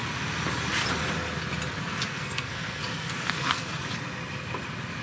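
Off-road 4x4 engine running steadily at low revs as the vehicle crawls over rock, with a few faint clicks over the rumble.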